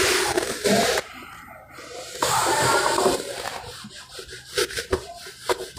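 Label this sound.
scratching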